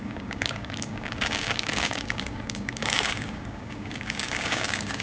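Clear plastic packaging of a cotton gauze handkerchief pack crinkling as it is handled, with irregular crackles throughout and a denser patch of crinkling a little past the middle.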